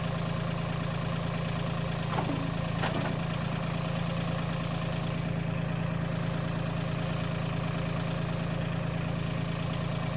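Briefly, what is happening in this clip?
Mahindra 1626 compact tractor's diesel engine idling steadily.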